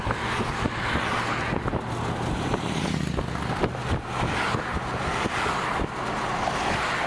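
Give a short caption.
Steady road and engine noise heard from inside a moving vehicle's cabin: a low hum under tyre and wind rush.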